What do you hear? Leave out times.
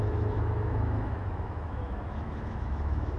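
Low, steady rumble of an engine running, shifting slightly in pitch a few times.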